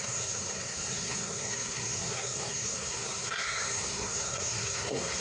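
Fish curry simmering in a pan, a steady low bubbling hiss, with a brief rustling clatter about three and a half seconds in and a short knock against the pan a moment later.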